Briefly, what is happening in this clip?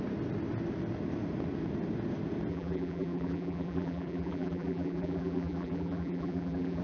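Steady roar of a Boeing 737-900ER's CFM56-7B engines and rushing air, heard from inside the cabin over the wing as the jet climbs after takeoff.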